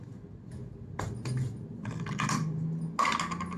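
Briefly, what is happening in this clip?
Glass storage jars being handled on a hard surface: scattered light clicks and clinks of glass.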